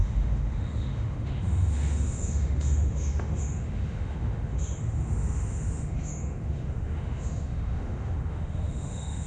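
Birds chirping in short, high calls that come every second or so, over a steady low rumble of background noise.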